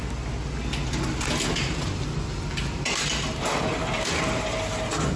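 A large cardboard carton being gripped and shifted by hand: several sharp knocks and scrapes of cardboard over a steady low machine hum.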